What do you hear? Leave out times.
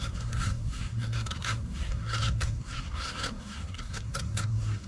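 Serrated edge of a Gerber LMF II knife scraping down a fatwood stick to raise feather-stick curls: a quick, uneven run of short rasping strokes.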